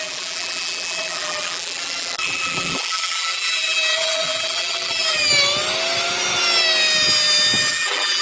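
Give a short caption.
Handheld electric plunge router running and cutting into a pine frame: a high whine whose pitch sags and recovers as the bit takes and releases load, breaking off abruptly several times between spliced passes.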